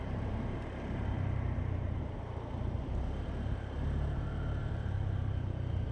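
A Honda scooter running along the road at low speed, its engine and tyre noise mixed with wind rushing over the microphone in a steady, loud rumble.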